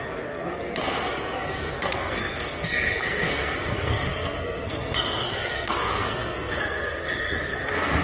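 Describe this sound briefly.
Badminton play.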